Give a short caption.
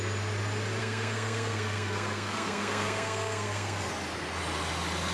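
Heavy diesel truck engines running as the trucks move over a gravel quarry road: a deep steady engine note, with a thin high whine in two stretches. The sound changes abruptly several times.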